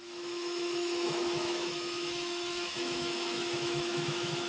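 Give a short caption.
A 775 DC motor spindle on a homemade CNC machine running at a steady speed: a constant pitched hum over a hiss.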